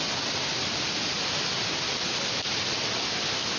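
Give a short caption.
Steady rushing roar of a waterfall, an even hiss of falling water, with a few brief faint clicks.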